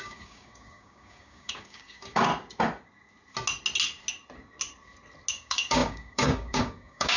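Soaked rice tipped from glass tumblers into saucepans of hot milk, then a run of sharp clinks and knocks from about one and a half seconds in as a metal spoon scrapes the last grains out of a glass and utensils tap against the glass and the enamel pans, coming faster and louder near the end.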